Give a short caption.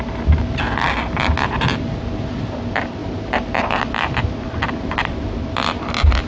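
A toy being dangled and swatted at by a cat's paw from inside a jacket sleeve: scattered clicks, scrapes and fabric rustles.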